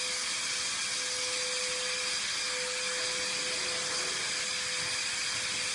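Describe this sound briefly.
Handheld electric disinfectant fogger running steadily: a constant hiss of spraying mist over a steady motor tone.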